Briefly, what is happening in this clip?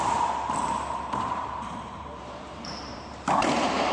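Racquetball being struck and bouncing in an enclosed court.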